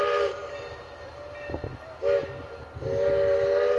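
Steam locomotive's whistle blowing a chord of several close tones over a hiss of steam. A long blast ends about half a second in, a short toot comes about two seconds in, and another long blast starts about three seconds in.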